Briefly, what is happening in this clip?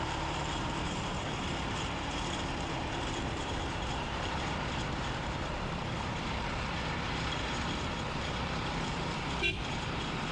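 Rusi 250 motorbike running at road speed, its engine note shifting slowly as it rides, under steady road and wind noise.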